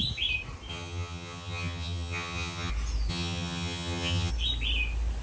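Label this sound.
bird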